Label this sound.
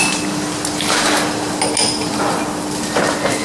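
lathe gears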